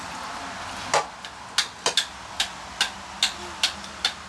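About ten sharp knocks on a cooking pot, roughly two to three a second, starting about a second in, like a small child banging on it.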